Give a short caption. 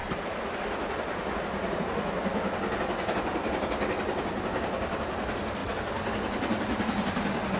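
Steam-hauled passenger coaches rolling past close by, their wheels clicking and knocking over rail joints and points.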